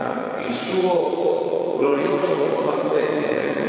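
Speech only: a man's voice talking continuously, a priest preaching a homily.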